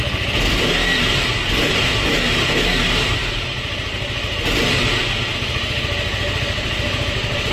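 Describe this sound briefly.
KTM RC 200 BS6's single-cylinder engine idling through its underbelly exhaust, blipped repeatedly with short rises and falls in revs.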